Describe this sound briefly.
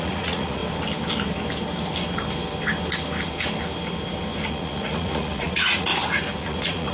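A person eating close to the microphone: chewing with scattered small wet mouth clicks, over a steady low hum.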